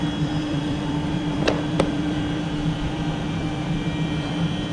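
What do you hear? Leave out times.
Steady hum of woodworking-shop machinery, with a few scattered clicks and knocks of wooden parts being handled.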